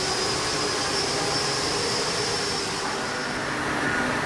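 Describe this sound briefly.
Dense, steady machinery noise with several held tones over a hissing wash.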